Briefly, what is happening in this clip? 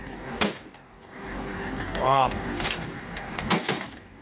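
Armored Humvee's diesel engine and drivetrain running steadily while the vehicle moves, with knocks and rattles scattered through. The noise drops away briefly several times.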